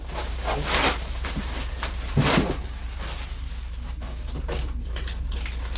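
Clear plastic packaging bag rustling and crinkling as it is handled, with a single knock about two seconds in.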